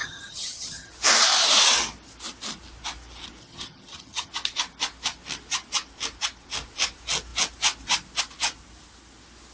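A loud rustle lasting under a second, then a run of short scratching strokes, about three a second, from about two and a half seconds in until near the end: fingernails scratching a fabric cushion.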